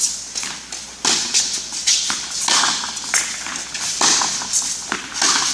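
Tennis rally on an indoor hard court: rackets striking the ball and the ball bouncing, a series of sharp, irregular knocks, each with a short echo in the hall, along with players' footsteps.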